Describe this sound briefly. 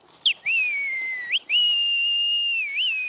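Pigeon keeper's loud whistling to drive a flock of kish pigeons up into flight: three long held notes.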